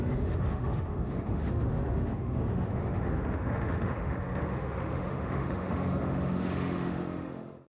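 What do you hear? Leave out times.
A loud, steady low roar of outdoor noise.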